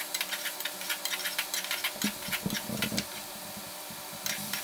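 Chopped capsicum and onion-tomato masala frying in a steel kadai, with light sizzling and irregular small clicks as a wooden spatula stirs and scrapes the pan.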